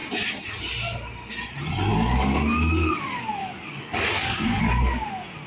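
Diesel engine of a 1999 Peterbilt 320 side-loader garbage truck revving up and back down twice while stopped, with a third rev starting near the end. Short bursts of hiss and clatter come in between the revs.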